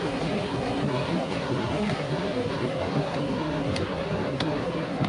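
Ocean surf breaking on a sand beach: a steady rush of waves without let-up.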